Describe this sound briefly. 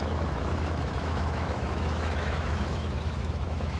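Bristol M1C monoplane's Le Rhône rotary engine running steadily in flight.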